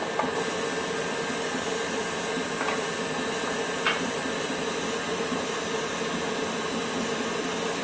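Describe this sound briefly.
Electric stand mixer running steadily at speed, creaming butter and sugar until light and fluffy. A few light knocks of bowls or utensils on the counter sound over it.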